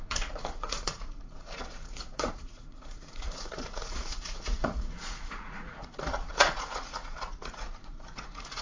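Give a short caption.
Cardboard hockey-card blaster box flaps and card-pack wrappers being torn open and crinkled, with cards handled.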